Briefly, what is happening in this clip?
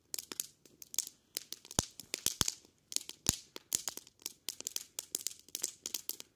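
Kiln-dried kindling burning in a metal ice-bucket fire pit, crackling with many sharp, irregular pops, some of which throw sparks and embers.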